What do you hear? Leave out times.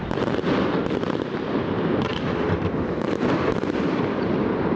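A multi-shot fireworks cake firing.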